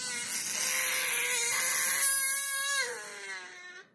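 Baby screaming in anger: one long, loud, high-pitched scream that holds for about three seconds, then drops in pitch and fades away.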